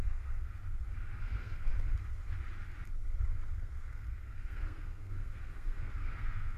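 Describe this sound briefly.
Wind buffeting the microphone of a skier's body-mounted camera during a downhill run, a steady low rumble. Over it.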